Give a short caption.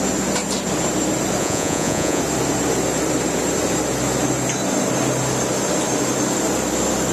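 Fishing boat's engine and deck machinery running steadily: a constant drone with a thin, high whine over it.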